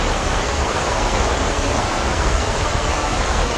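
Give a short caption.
Steady rush of river current flowing past the bank.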